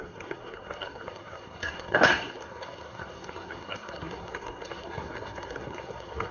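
Tomato-based okra sauce simmering in a stainless steel pot, a steady bubbling with many small pops. A stainless steel pot lid clanks once a little over one and a half seconds in.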